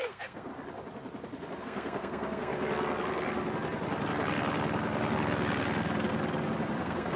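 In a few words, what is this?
helicopter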